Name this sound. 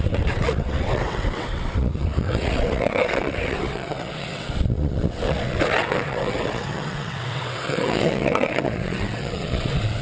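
skateboard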